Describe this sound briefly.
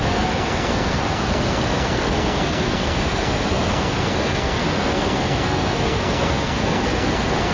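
Mountain stream rushing: a steady, loud wash of flowing water.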